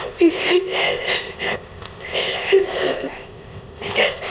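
A teenage girl crying: short, breaking sobbing cries with gasping breaths between them.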